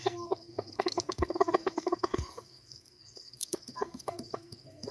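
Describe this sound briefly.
Chukar partridge calling.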